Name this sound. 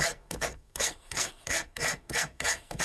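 sawing and filing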